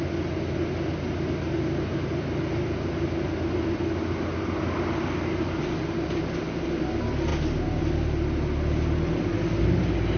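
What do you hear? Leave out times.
Double-decker bus running along a city street, heard from inside the passenger saloon.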